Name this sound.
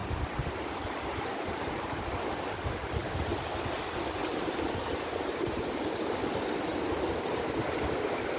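rushing noise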